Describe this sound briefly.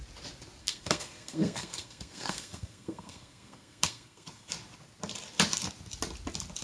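Cardboard box and packaging being handled and opened: irregular rustling, crinkling and tearing, with scattered sharp clicks and knocks.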